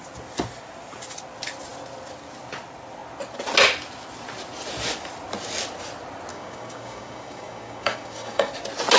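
Mostly quiet room with a few short knocks and rustles, the loudest about halfway through and a cluster of small ones near the end.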